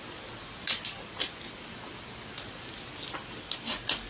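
Cooked shrimp shell being peeled off by hand, giving a few small, sharp crackles: a close cluster about a second in and a few more near the end.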